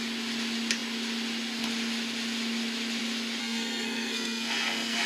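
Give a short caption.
Home-made CNC mill running a chamber-fluting program, scraping a flute into a rifle barrel's chamber with a thin high-speed-steel cutter: a steady high motor whine over a low steady hum.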